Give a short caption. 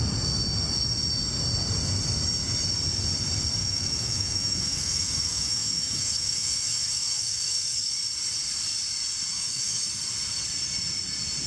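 Double-stack intermodal container train rolling past, its well cars rumbling on the rails.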